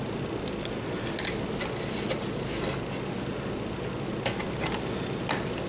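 Small hard-plastic clicks and taps as RC car kit parts are handled and pushed into a Tamiya TT02 plastic chassis: a handful of short, sharp clicks, including a close pair about a second in and another sharp one near the end, over a faint steady background hum.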